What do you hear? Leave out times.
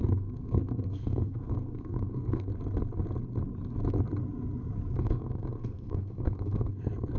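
Mountain bike rolling fast down a dirt singletrack, heard from a camera riding on the bike: a steady low rumble of wind buffeting and tyre noise, with frequent small clatters and knocks as the bike goes over bumps.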